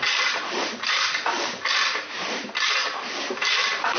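Hand ratchet worked in short back-and-forth strokes, about two a second, turning a small-block Chevy 350 over by hand so a valve opens and closes under its roller rocker.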